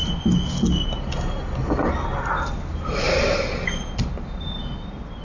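Tarot cards handled on a glass tabletop: a few light taps as cards are set down, and short rustles of cards sliding and being shuffled.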